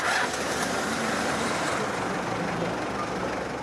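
A motor vehicle's engine running close by amid street traffic noise, coming in suddenly just after the start and holding steady.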